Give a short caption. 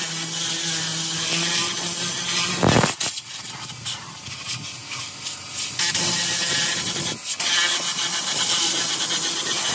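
Detailing brush scrubbing over the plastic of a truck's centre console and dash controls, over a steady machine hum.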